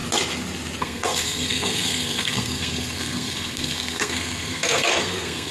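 Metal spatula stirring potato and spinach curry in a steel pan, clacking and scraping against the metal several times, the loudest clacks about four and a half seconds in. Under it the curry sizzles softly as it cooks down for its final minutes.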